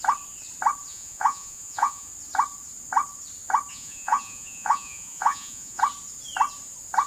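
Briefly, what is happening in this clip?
Recorded lure call of the white-breasted waterhen played on a loop.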